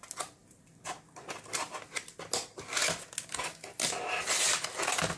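A thin cardboard box being opened by hand: its tuck tab worked out of the slot and the flaps lifted, making irregular clicks and scrapes of cardboard.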